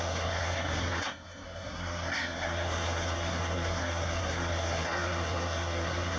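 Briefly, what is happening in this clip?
Kubota four-cylinder diesel engine of a 1987 Bobcat 943 skid steer running steadily as the machine drives and works its lift arms.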